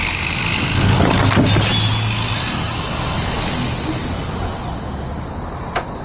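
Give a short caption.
Several sharp knocks or clatters.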